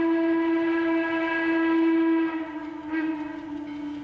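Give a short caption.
Western Maryland 1309, a 2-6-6-2 Mallet steam locomotive, blowing its steam whistle.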